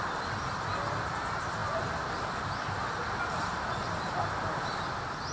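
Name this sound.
bird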